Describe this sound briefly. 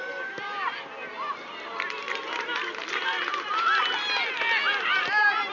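Footballers' voices shouting and calling across the pitch during open play, several overlapping.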